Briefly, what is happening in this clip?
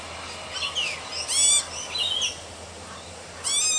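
Baby Australian magpie yelling.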